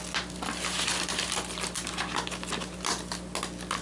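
Blue adhesive stencil sheet being peeled back from its backing and handled, crinkling with irregular crackles and snaps, the sharpest about three seconds in.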